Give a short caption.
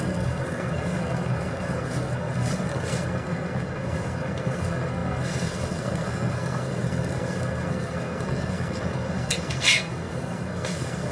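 Egg paratha frying on an iron tawa while a steel spatula knocks and scrapes against the pan in four short clatters as the paratha is turned, over a steady low hum.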